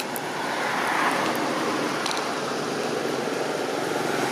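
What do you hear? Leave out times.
A passing road vehicle.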